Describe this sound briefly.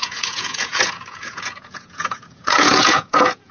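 Empty clear plastic bottles being handled while string is threaded and knotted through them: irregular crinkling, crackling and clicks of thin plastic.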